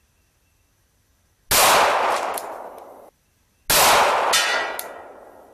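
Two gunshots about two seconds apart, each sharp crack trailing off over a second or two as it echoes through the woods.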